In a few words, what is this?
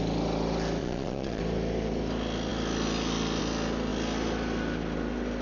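riding mower engine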